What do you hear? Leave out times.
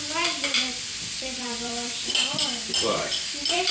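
A child's voice making drawn-out, wavering sounds over the steady sizzle of persimmon slices on a hot grill, with a few light clicks.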